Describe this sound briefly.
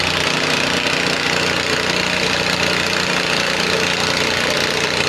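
Garden pulling tractor's engine running hard and steady under load as it drags the weight-transfer sled down the dirt track.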